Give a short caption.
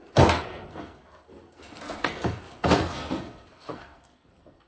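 Old wooden wall paneling being pried and torn off a wall.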